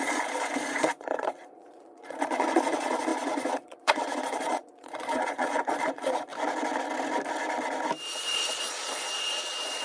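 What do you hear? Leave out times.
Coarse 60-grit sandpaper rubbed back and forth by hand along a wooden drawer track, a steady scratchy rasping broken by a few short pauses. The sanding takes down bumps in the worn track so the drawer's center guide stops binding.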